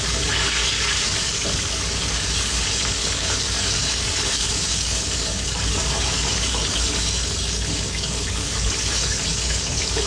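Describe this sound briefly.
Chicken wings deep-frying in hot oil in a pan: a steady, bubbling sizzle, with a few light knocks of tongs as the wings are moved.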